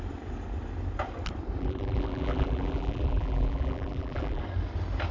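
Wind buffeting the camera microphone on an exposed mountaintop: a low, fluctuating rumble, with a couple of sharp clicks about a second in.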